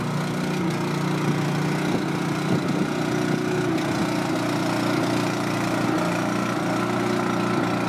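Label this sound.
small gas engine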